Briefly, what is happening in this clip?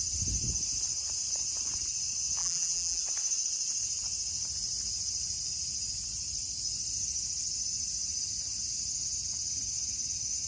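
Steady, high-pitched shrilling of an insect chorus.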